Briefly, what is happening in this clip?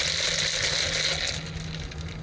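Steady low hum inside a car's cabin.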